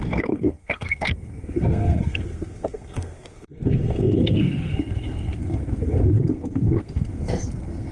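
Splashing as a snorkeler breaks the surface, then, a few seconds in, the muffled rushing and gurgling of water heard underwater.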